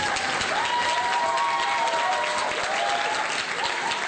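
Audience applauding, a dense patter of many hands clapping, with a few long drawn-out tones sounding over the claps.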